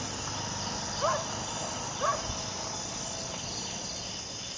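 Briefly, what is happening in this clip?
Crickets chirring steadily.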